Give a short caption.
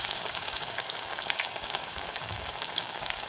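Besan-coated potato slices deep-frying in hot oil: a steady sizzle dotted with crackling pops.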